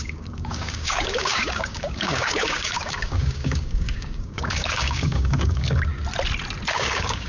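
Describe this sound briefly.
Smallmouth bass thrashing in a landing net at the side of a kayak: irregular splashes and sloshing water, with low rumbling underneath.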